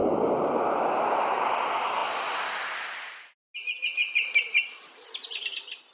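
A loud rush of noise that swells and rises in pitch, then cuts off sharply about three and a half seconds in. A songbird follows, singing a run of quick repeated chirps and then a falling trill.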